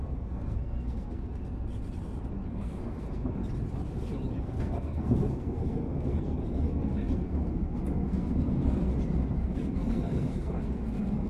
On the ride back to the main station there are no anouncements of the stations made. I never experienced that. Perhaps there were not enough people entering and leaving the S-Bahn. Only the main station is anounced. Leaving to the main station, walking through the large hall that leads to the tracks, walking to the escelator...